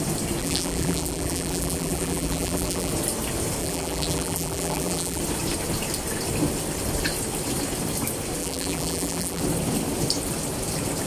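Steady rain falling on leafy branches, an even hiss with scattered faint ticks of individual drops.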